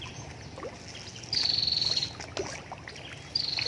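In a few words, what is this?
animal call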